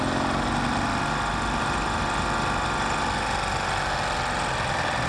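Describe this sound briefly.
Sidecar motorcycle's flat-twin engine running under way, its pitch rising and falling several times with the throttle, over a steady rushing noise.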